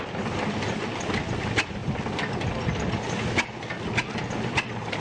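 A 1912 stationary gas engine with twin flywheels belt-driving a wooden threshing machine. The engine fires with sharp pops at uneven gaps, from about half a second to two seconds apart, over the thresher's steady clatter.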